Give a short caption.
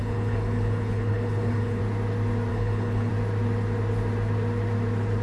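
Steady mechanical hum of a running appliance, one low tone with a few fainter higher ones.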